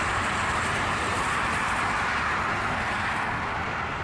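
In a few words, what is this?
jet engine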